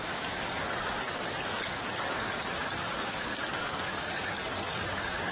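Raccoon chewing and crunching crackers: scattered small crisp clicks at an irregular pace, a sharper one about one and a half seconds in, over a steady hiss.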